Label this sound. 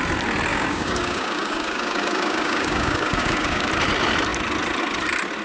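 tractor engine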